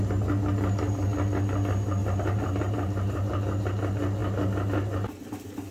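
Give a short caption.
Motor-driven meat grinder running with a loud steady hum while it crunches small plastic toys.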